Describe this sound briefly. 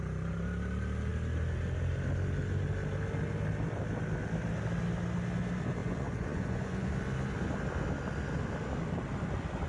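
Dirt bike engine running while under way.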